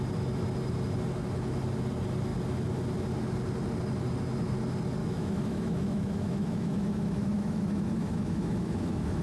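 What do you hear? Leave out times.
Jet engines of a Boeing 757-200 running, heard from inside the cabin by the wing as the plane rolls on the ground.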